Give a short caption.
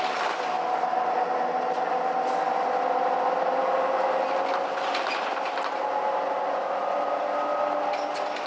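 Inside a moving Mercedes-Benz O530 Citaro city bus: the engine and driveline run with several tones that slowly rise and fall as the bus gathers and loses speed. A few short knocks and rattles come through now and then.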